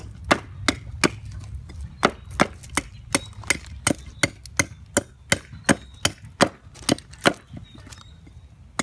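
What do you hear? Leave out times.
A hatchet takes quick, light chopping strokes into a wooden spoon blank held against a board, shaping it.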